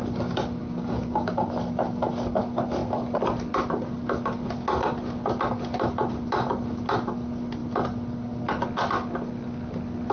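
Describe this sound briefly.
Irregular small clicks, taps and scrapes of small radio parts, screws and hand tools being handled on a workbench, over a steady low hum.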